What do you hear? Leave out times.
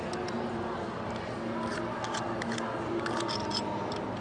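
Small metallic clicks and scrapes of a threaded stainless-steel watch case back being unscrewed by hand and lifted off.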